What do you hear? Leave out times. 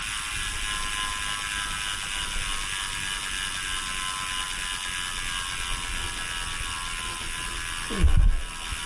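Williams Cycling bicycle wheel coasting down from speed, its freehub pawls clicking so fast they run together into a steady ratcheting buzz that slowly drops in pitch as the wheel loses speed. A few dull thumps stand out.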